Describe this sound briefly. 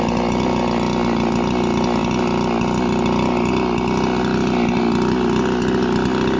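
Ported big-bore Husqvarna 372XP two-stroke chainsaw idling steadily.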